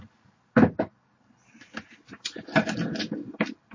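A single thump about a second in, then a run of clicks and knocks from handling, as a metal tube vape mod is set down on a table.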